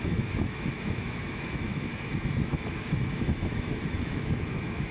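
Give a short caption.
Bitzer refrigeration condensing unit of a cold room running steadily, its compressor and condenser fan making a constant rumble with a faint steady whine; the unit has just been recharged with refrigerant after a leak repair.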